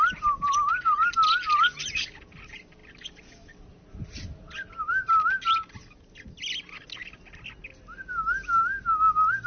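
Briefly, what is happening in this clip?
A person's warbling, trilling whistle, sounded in five short bird-like bursts, with budgerigars chirping and chattering throughout.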